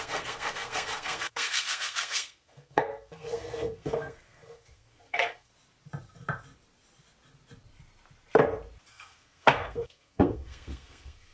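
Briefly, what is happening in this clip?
Hand-sanding pine wood with sandpaper on a block.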